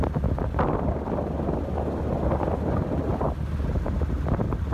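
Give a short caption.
Wind buffeting the microphone in uneven gusts from a moving car, over the low running of the car's engine and tyres.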